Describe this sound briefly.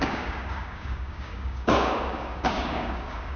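Padel ball being hit back and forth in a rally.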